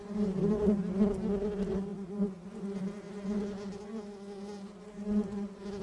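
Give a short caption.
A honeybee colony buzzing on the comb: a steady, many-winged hum with its pitch near 200 Hz and overtones above, swelling and dipping in loudness.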